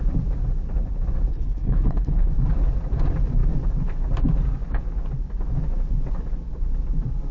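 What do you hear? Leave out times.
Low rumble of the Hyundai Terracan's 3.5 V6 and tyres as the SUV drives slowly over a bumpy snowy forest track, heard from inside the cabin, with small knocks from the body and suspension.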